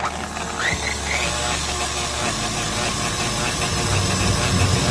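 KitchenAid Professional stand mixer switching on just after the start and running steadily, its wire whisk beating margarine, sugar and egg white, with a light regular ticking over the motor noise.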